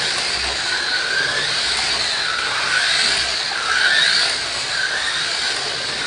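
Pioneer slot cars racing on the track: small electric motors whining, the pitch rising and falling over and over as the cars speed up on straights and slow for corners, over a steady rush of the cars running in the slots.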